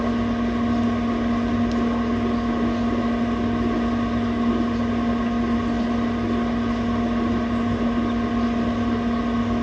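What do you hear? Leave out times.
Egg incubator running with a steady hum.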